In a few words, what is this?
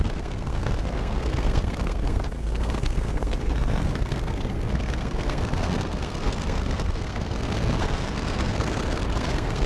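boat engine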